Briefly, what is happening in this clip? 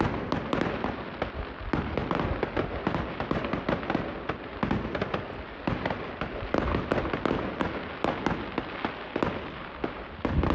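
Aerial fireworks bursting overhead.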